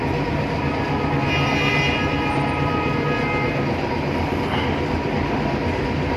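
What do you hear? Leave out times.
Old Alexandria tram car standing at its stop, a steady rumble and hum.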